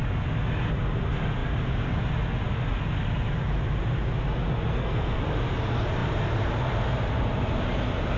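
Steady, loud drone of a jump aircraft's engines and airflow, heard from inside the cabin; it stays even throughout, heaviest in the low end.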